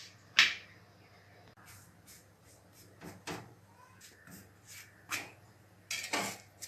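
Scattered light knocks and clicks of cooking a roti: the flatbread handled on an iron tawa, and metal tongs clicking as it is turned over the gas flame, with two quick clicks near the end.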